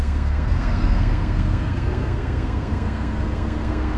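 Refuse collection lorry's diesel engine running as it drives, heard from inside the cab: a steady low drone.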